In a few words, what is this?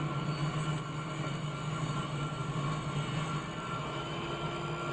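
table saw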